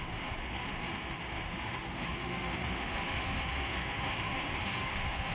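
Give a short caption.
Sport motorcycle riding at road speed, its engine under a steady rush of wind noise.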